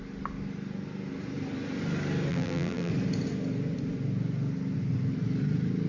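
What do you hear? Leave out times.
A motor vehicle's engine passing by.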